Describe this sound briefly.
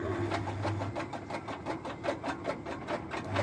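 Two sharp knocks.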